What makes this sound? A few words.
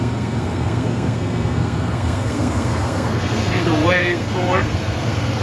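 rectifier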